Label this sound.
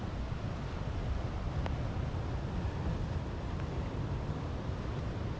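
ocean waves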